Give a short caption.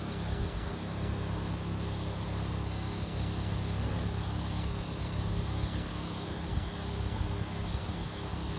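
Electric air blower inflating an inflatable deck, running steadily with a hum and a high whine.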